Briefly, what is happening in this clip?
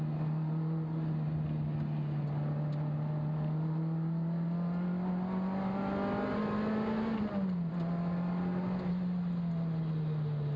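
Sports car engine heard from inside the cabin while lapping a race circuit. Its note falls and rises several times through the corners early on, holds steady along a straight.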